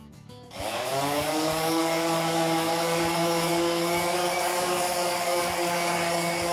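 DeWalt random orbital sander spinning up about a second in, then running steadily with a hum and whine as it sands the layer lines off a 3D-printed plastic part, winding down near the end.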